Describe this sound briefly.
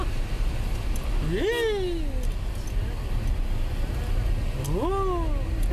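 Steady low rumble of a car's engine and tyres heard from inside the cabin as it drives slowly down a rough hill road.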